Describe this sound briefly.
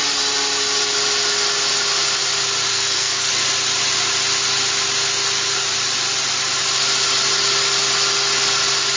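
An 8x6 three-blade propeller on a 3536 brushless outrunner motor running on a thrust test bench: a motor whine with a rush of air. Its pitch drops in several steps as the throttle is turned down.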